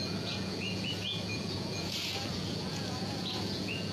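A bird singing the same short phrase twice: a held note followed by three quick notes stepping up in pitch. Under it runs a low steady hum.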